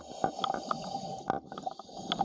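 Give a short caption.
Underwater sound from a scuba dive: a diver's regulator breathing, with exhaled bubbles rushing out several times, and many sharp clicks and knocks as the camera bumps against the diver's gear. A faint steady tone runs beneath.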